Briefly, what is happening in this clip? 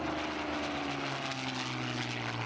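Spitfire and Hurricane fighters' V12 piston engines droning steadily in a flypast.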